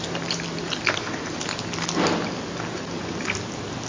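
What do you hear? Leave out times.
Close-up chewing of a mouthful of macaroni and cheese.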